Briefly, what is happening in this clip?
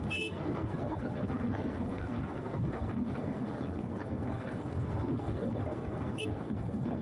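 Steady vehicle noise, as of a vehicle on the move.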